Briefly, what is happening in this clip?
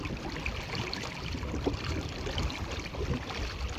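Steady rushing of wind and water around a small fishing boat on a lake, with a heavy low rumble of wind on the microphone.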